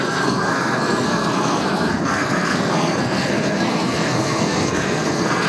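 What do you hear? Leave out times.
Propane roofing torch burning at full flame.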